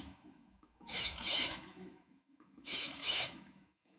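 Cereal dispenser turning and dispensing Cheerios that rattle into a ceramic bowl, in three short bursts about a second and a half apart.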